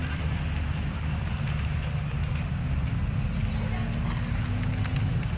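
Steady low rumble of outdoor sound on an old camcorder recording, with frequent faint crackles over it. A faint hum rises slowly in pitch through the middle.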